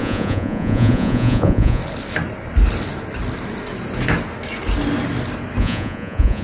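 Small wooden rolling pin pressing and rolling over a soft dough round on a floured board: faint rubbing with irregular light knocks as the pin is set down and pushed in short strokes.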